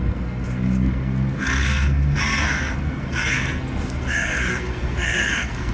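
A bird's harsh calls: five in a row, about a second apart.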